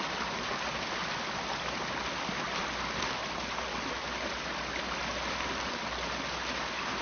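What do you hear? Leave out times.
Creek water rushing steadily through a breach torn in a beaver dam, an even, unbroken splashing flow.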